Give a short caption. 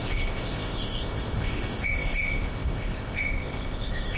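Songbirds singing in the forest over a steady hiss.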